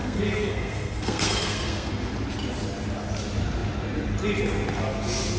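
Badminton racket striking a shuttlecock: one sharp crack about one and a half seconds in, then fainter hits later, over the steady low hum of a large sports hall and indistinct voices.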